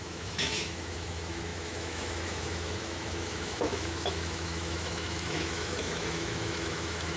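Chopped onions, tomatoes and green chillies sizzling steadily in hot oil in a frying pan, with a sharp click about half a second in and two lighter ticks near the middle.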